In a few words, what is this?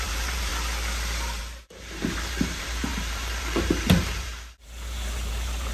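boiling pot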